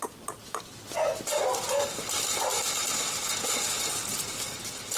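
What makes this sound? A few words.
puppy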